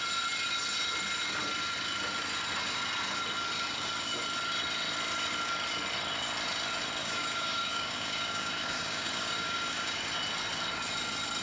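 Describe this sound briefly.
Komatsu PC228US LC excavator working as it digs, its diesel engine and hydraulics running steadily under load with a constant high whine over the machinery noise.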